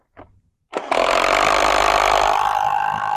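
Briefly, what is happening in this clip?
Cordless drill boring a long bit through two lapped wooden boards.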